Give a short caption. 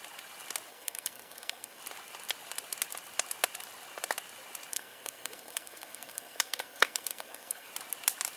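Wood fire crackling, with irregular sharp pops over a steady hiss.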